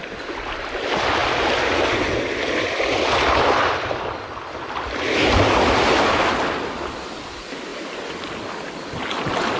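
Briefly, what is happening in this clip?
Small sea waves breaking and washing up a sand-and-gravel beach.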